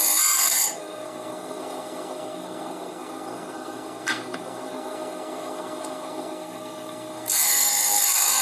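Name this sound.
blade sharpener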